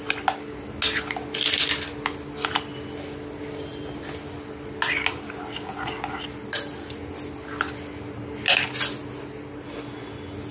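Metal spoon stirring thick fruit custard in a glass bowl, with irregular sharp clinks as the spoon strikes the glass and soft scraping and squishing between them.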